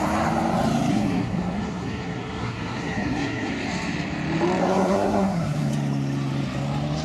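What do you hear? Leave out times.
Standard saloon race cars lapping a dirt speedway, several engines rising and falling in pitch as they accelerate and back off through the corners.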